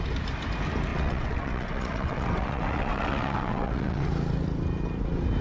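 Wind rumbling on the microphone of a camera riding along on a touring bicycle, mixed with road noise. A louder hiss swells and fades a little past halfway, followed briefly by a low steady hum.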